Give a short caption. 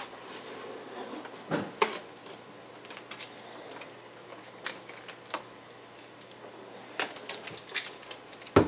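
Blue tape being peeled off the plastic case of an M3D Micro 3D printer while the printer is handled, giving irregular short rips, crackles and clicks.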